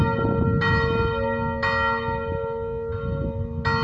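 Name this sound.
church bell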